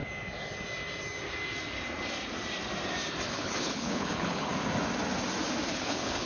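Business jet flying low overhead on its landing approach: a high turbine whine that drops slightly in pitch as it passes, under a jet rush that grows steadily louder.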